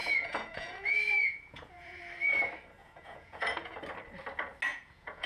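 Metal hand tools clinking and clicking on the front wheel and brake caliper of a Suzuki GSX-R race bike during a front tyre change, with sharp clicks about three and a half and four and a half seconds in. Over the first half, a wavering high whistling sound.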